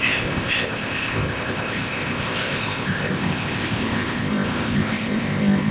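Heavy tanker truck's diesel engine growing louder as it drives up and passes close by over steady road traffic noise, its engine hum coming in about four seconds in. A brief high squeal sounds near the end.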